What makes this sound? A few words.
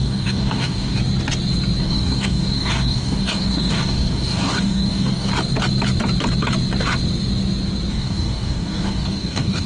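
putty knife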